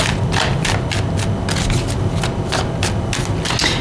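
A tarot deck being shuffled by hand: a quick run of light card clicks and flicks, about four a second.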